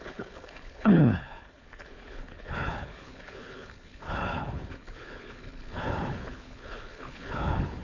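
A mountain biker breathing hard and rhythmically while pedalling, about one breath every second and a half. The loudest breath, about half a second in, is voiced and slides down in pitch, over a faint steady rush of tyre and wind noise.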